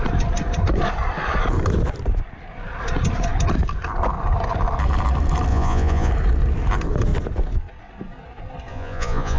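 Freestyle stunt scooter rolling over asphalt: a steady rumble from the wheels, with rattling from the deck and bars and several sharp clacks of landing or striking. It goes quieter about eight seconds in before picking up again.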